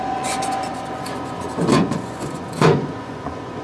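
Steady running hum of a 40 W laser cutter, with two short, sharp noises about a second apart near the middle.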